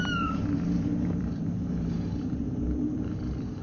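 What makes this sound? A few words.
kitten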